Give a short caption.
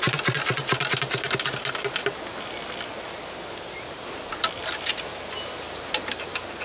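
Wooden ramrod worked down the barrel of a 12-gauge CVA Hawken muzzleloading shotgun to ram and seat the load.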